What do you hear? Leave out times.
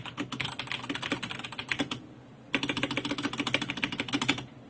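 Fast, continuous typing on a Heca Tech Piano mechanical keyboard fitted with stock, unlubricated Cherry MX Red linear switches.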